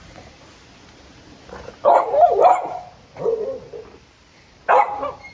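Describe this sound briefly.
Small dog barking, about five short barks spaced out.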